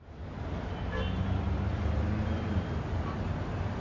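Road traffic noise fading in: a steady low rumble of vehicles with a held engine tone, and a short horn-like tone about a second in.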